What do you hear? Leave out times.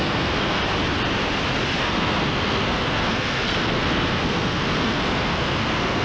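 Steady rush of wind on the microphone of a motorcycle-mounted camera at highway speed, with no clear engine note rising above it.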